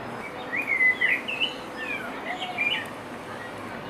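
A songbird singing a burst of quick chirps and short warbled notes, starting about a second in and stopping about a second before the end, over a steady outdoor background hiss.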